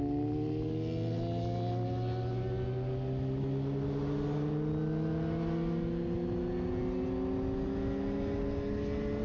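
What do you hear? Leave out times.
Motorcycle engine heard on board with wind rushing over the microphone.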